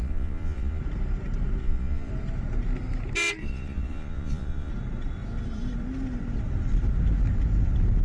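Riding a motorcycle through city traffic: a loud, steady low rumble of wind and engine, with a short, sharp horn toot about three and a half seconds in.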